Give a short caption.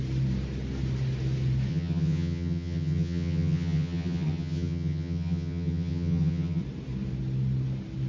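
A canal cruiser's inboard engine running at a steady cruising speed: a constant low drone that holds one pitch.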